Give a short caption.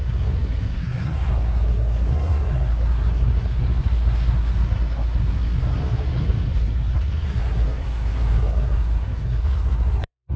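Wind buffeting the microphone over the steady low drone of a 61-foot sportfishing boat's engines under way and the rush of its churning wake.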